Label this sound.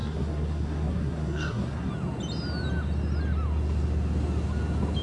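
birds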